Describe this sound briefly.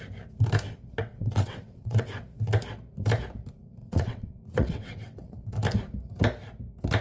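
Kitchen knife dicing celery on a wooden cutting board.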